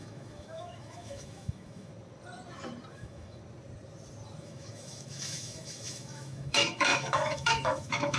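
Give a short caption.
A brief clatter early on as whole spices drop into an aluminium pressure cooker.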